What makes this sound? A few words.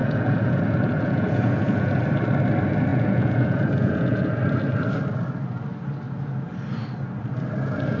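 fan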